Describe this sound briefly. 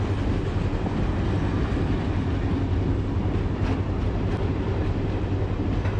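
Passenger carriages of a steam-hauled train rolling past close by, their wheels clicking over the rail joints in a steady rumble.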